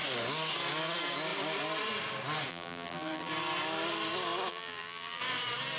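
Small two-stroke engine of a Losi radio-controlled off-road truck, revving up and down as the truck drives, its pitch rising and falling again and again.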